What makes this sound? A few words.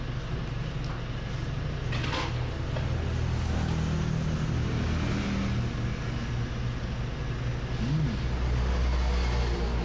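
motor vehicle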